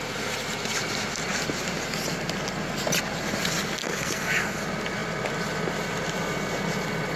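Footsteps crunching in deep fresh snow, with a few sharp crunches and clicks, over a steady low hum.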